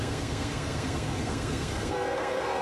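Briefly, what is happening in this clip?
Diesel freight train passing.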